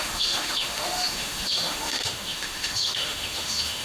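Birds chirping over and over, short high falling chirps several a second, with a couple of sharp clicks about two seconds in.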